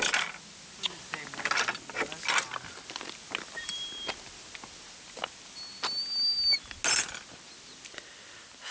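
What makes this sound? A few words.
footsteps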